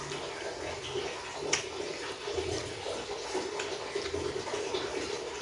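Close mouth sounds of someone eating stir-fried field snails with rice: wet chewing and smacking with small scattered clicks, and one sharper click about one and a half seconds in.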